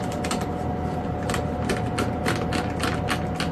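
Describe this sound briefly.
Small hand screwdriver turning screws into the foam jet's tail fin, making irregular light clicks and ticks, over a steady background hum.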